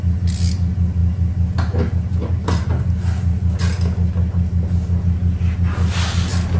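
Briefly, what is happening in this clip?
A steady low machine hum runs throughout. Scattered light clicks, knocks and rustles come from hands and tools working at a car door.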